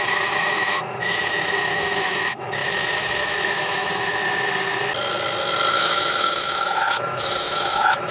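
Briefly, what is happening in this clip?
A gouge cutting into a wooden disc spinning on a wood lathe.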